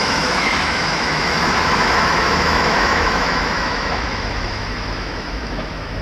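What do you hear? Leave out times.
Two coupled Class 365 electric multiple units running through at speed: a rising rush of wheels on rail with a rhythmic clatter of the bogies over rail joints.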